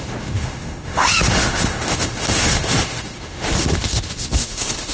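Rustling of a doctoral robe being put on and adjusted. There is a short rising rasp about a second in and another loud rustle near four seconds.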